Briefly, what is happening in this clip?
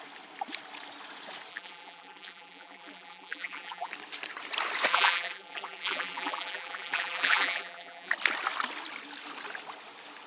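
Large wels catfish thrashing in shallow muddy water, with several sudden splashes.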